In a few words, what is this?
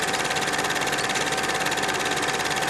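film projector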